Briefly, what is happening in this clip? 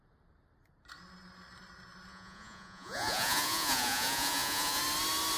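Brushless motors and propellers of a GEPRC Cinelog 35 FPV quadcopter.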